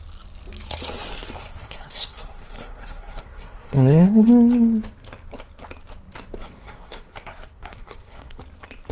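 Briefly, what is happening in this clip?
Crunching and chewing of crisp batter-fried chicken thigh and oyster, with many small crackling bites throughout.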